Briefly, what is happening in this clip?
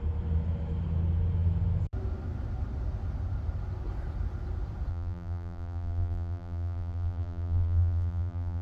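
A vehicle engine idling: a steady low rumble.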